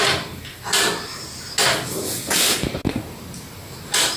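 Portable butane stove's piezo igniter clicking about five times, roughly a second apart, each click trailing off briefly, as the knob is turned again and again to light the burner.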